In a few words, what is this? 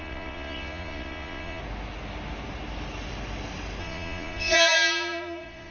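train horn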